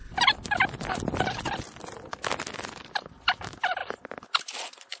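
Handling noise from a camera being set back onto its mount: irregular clicks, knocks and rustling, with a few brief squeaks in the first second.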